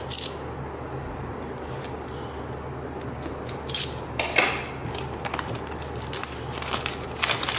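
Clear plastic shrink-wrap on an iPhone 5 retail box being picked at and torn open: a few separate scratches and crinkles, then dense crackling crinkles near the end.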